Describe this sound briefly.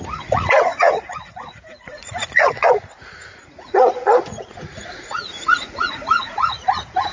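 A dog barking and whining in repeated short bursts of a few barks each, with quieter gaps between.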